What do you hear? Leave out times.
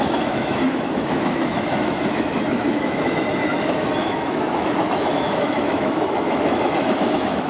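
Autorack freight cars of a manifest train rolling past close by: a steady, loud rumble of steel wheels on rail, with thin high wheel squeal that comes and goes.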